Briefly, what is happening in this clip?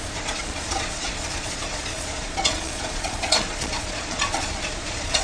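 A whisk clinking against the side of a steel saucepan as the butter, sugar and cream mixture for toffee is stirred. There are a few scattered clinks over a faint steady hum.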